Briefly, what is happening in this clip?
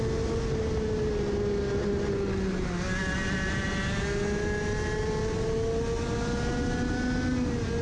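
Onboard sound of a racing kart's two-stroke engine at full race pace. Its pitch climbs steadily along each straight and drops sharply several times as the driver lifts and brakes into corners, over a constant rush of wind and tyre noise.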